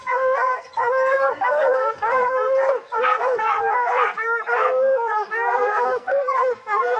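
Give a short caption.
A pack of hounds baying at the base of a tree, many voices overlapping with no pause: the tree bark of hounds that have a bear treed.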